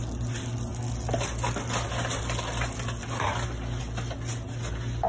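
Mini electric waffle maker being loaded: a few soft clicks and taps as batter is poured in, then one sharp clack about three seconds in as the lid is shut, and a smaller click near the end.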